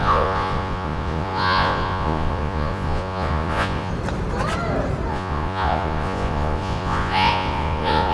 Pl. de la Résistance, Esch-sur-Alzette, Luxemburg - evening ambience
spring evening ambience at Place de la Resistance
(Sony PCM D50)
11 May 2022, 21:25